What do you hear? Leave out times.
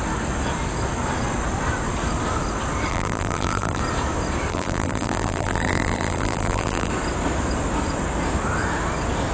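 Chairlift running: a steady rumble from the haul rope and sheaves, heard from a moving chair, with scattered faint short whistles.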